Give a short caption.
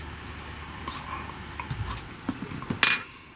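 Small metal hand tools tapping and clicking against a keyboard circuit board during capacitor replacement.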